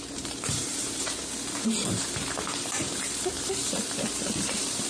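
Slices of canned luncheon meat sizzling in a nonstick frying pan, with a steady hiss. A few sharp clicks and scrapes come from the spatula and fork turning the slices against the pan, which are now fried golden brown.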